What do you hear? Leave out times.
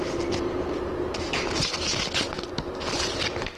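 A cardboard box slid open and plastic wrapping and a paper instruction leaflet handled by hand, making irregular crinkling and rustling with scattered taps and scrapes.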